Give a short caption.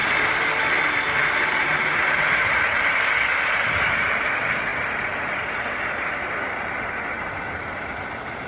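Anime soundtrack effect.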